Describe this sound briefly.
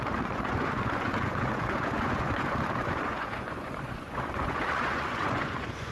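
Steady wind and road noise from a moving vehicle.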